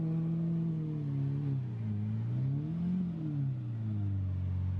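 Lamborghini Murciélago V12 being revved while stationary. The note climbs and holds, dips, then rises again to a peak about three seconds in before settling back.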